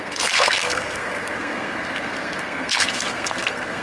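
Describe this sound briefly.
Hooked fish splashing at the surface beside the boat, with water sloshing.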